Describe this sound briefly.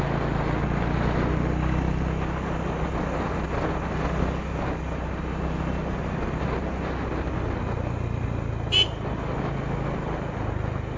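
Honda H'ness CB350's single-cylinder engine running under way.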